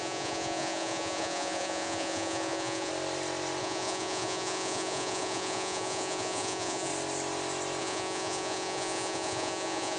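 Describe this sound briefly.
Pest-control thermal fogging machine running steadily, a constant pitched engine drone.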